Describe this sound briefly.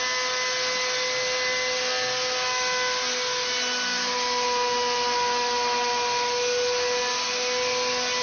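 CNC router spindle whining at a steady high pitch while its bit carves wood, with a continuous hiss of cutting over it.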